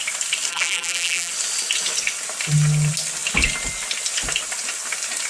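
Battered smelt deep-frying in hot oil: a steady sizzle with fine crackling throughout. About two and a half seconds in there is a brief low hum, followed by a couple of low thumps.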